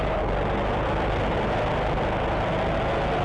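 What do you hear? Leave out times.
Go-kart engine running hard through a lap, heard close up from the kart itself.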